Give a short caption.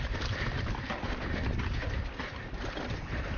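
Mountain bike riding fast down a rough dirt and rock trail: tyre noise over dirt and leaf litter, constant rattling and knocking from the bike over bumps, and a deep rumble of wind buffeting the microphone.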